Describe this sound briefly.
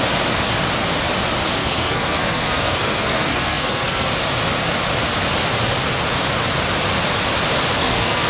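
Cascading stream in flood from storm rain: a loud, steady, unbroken rush of water falling over the cascades.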